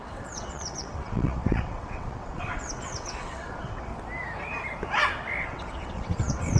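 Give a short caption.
Small songbirds singing.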